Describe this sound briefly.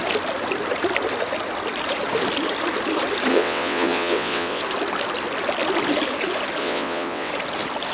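River Tweed water flowing steadily past, an even rushing hiss.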